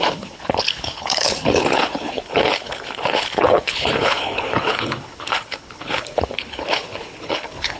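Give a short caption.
Pani puri being eaten close to the microphone: crisp puri shells crunching between the teeth, with chewing, in many irregular bites.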